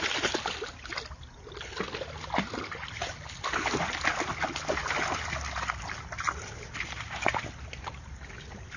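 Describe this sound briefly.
Shallow creek water trickling over rocks.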